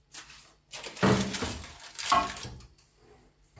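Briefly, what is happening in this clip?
A plate of sweet potato chips on paper slid back into a Kunft microwave.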